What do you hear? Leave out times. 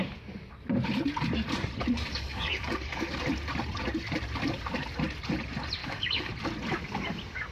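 Chickens clucking.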